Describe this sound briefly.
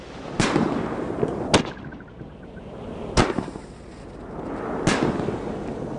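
Consumer reloadable artillery shells from the Bombas de la Muerte assortment being fired in succession.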